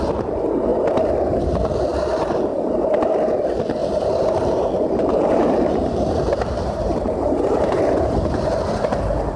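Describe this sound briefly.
Skateboard wheels rolling over a concrete sidewalk, a steady rolling noise.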